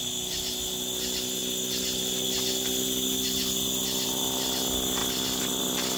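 Crickets chirping in a steady pulsing chorus, with a low steady drone underneath that slowly grows louder.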